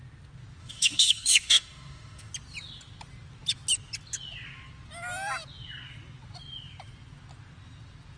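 Animal calls: two quick runs of short, sharp, high chirps, then a single wavering call about five seconds in.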